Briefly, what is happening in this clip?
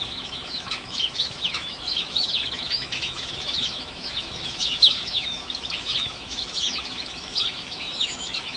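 A flock of house sparrows chirping busily and continuously.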